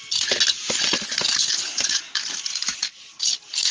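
Irregular clicking and rattling of small hard toy trains being handled close to the microphone.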